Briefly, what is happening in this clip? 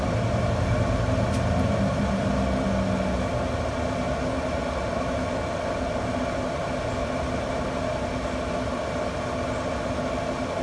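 Camp Chef pellet grill running.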